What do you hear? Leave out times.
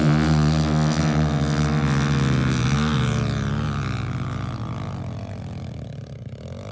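Pit bike engines, one of them a Kawasaki KLX110, running as two bikes ride across a field and climb away up a dune.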